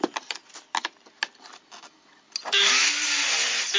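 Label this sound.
sandpaper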